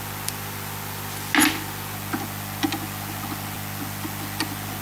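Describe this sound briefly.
Small clicks and taps of a screwdriver and knife blade working on the metal fittings of a vintage Sony TC-357A reel-to-reel recorder's casing as it is taken apart.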